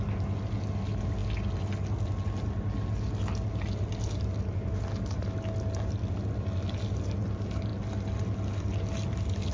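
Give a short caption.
Tender cooked veal being pulled apart by rubber-gloved hands: faint, scattered wet squishing and tearing, over a steady low hum.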